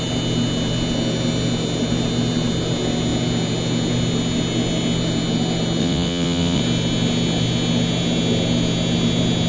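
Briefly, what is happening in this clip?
Foreo UFO 2 facial device running its T-Sonic pulsation and cooling mode: a steady low buzzing hum.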